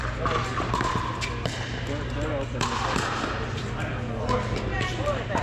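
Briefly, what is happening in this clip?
Pickleball paddles striking a hard plastic ball.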